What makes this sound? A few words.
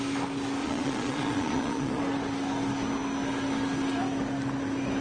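stuffing machine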